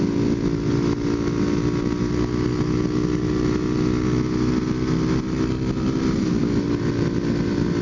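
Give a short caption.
Kawasaki KLX250SF's single-cylinder four-stroke engine running through a Muzzy aftermarket exhaust, held at a steady high cruising speed.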